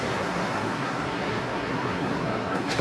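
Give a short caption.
Rubber-tyred Montreal Metro train standing at the platform, with a steady hum and rush of its onboard equipment and the station's ventilation.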